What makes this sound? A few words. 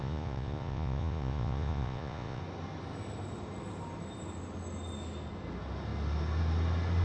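machine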